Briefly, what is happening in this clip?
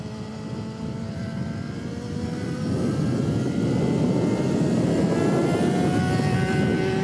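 Yamaha YZF-R6 inline-four engine accelerating hard out of a corner, its pitch climbing steadily through the revs.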